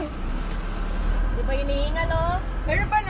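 A person's voice speaking in short bursts over a steady low rumble of wind and a moving vehicle.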